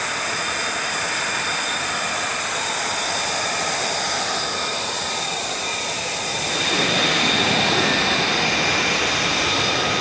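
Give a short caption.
F-35B Lightning II jet engines running on the ground: a steady high-pitched whine with several fixed tones over a rushing noise.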